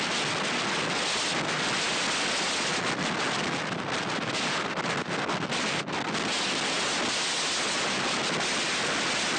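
Hurricane wind blasting the microphone in a loud, steady rush, over storm surf breaking against a rocky shore.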